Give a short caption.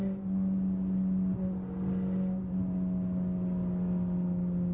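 Honda Accord's 1.5-litre turbocharged four-cylinder heard from inside the cabin, pulling hard at high revs.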